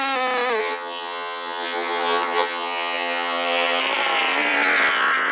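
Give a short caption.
A small engine running throughout.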